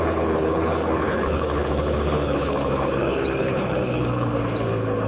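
The small engine of a 50 cc Adly quad running at low, steady revs as the quad rolls slowly.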